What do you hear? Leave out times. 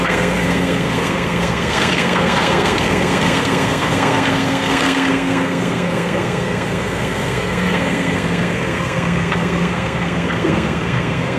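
Excavator demolishing a house: its diesel engine running, the engine note coming and going, over continuous crunching and clattering of wood and debris.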